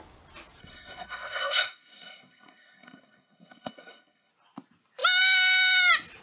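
Baby goat bleating: a shorter call rising in pitch about one and a half seconds in, then one loud, long bleat near the end.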